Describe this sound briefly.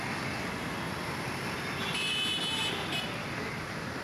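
Road traffic on a wet street: auto-rickshaws, motorbikes and cars passing with a steady wash of engine and tyre noise.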